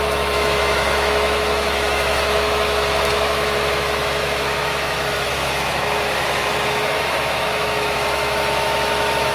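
Ecolog 574E forwarder's diesel engine and crane hydraulics running steadily under load, with an even whine over the engine note while the crane handles a bundle of spruce branches.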